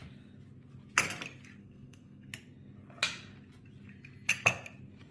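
A utensil clinking against a plate: a handful of sharp clinks about a second apart, two in quick succession near the end.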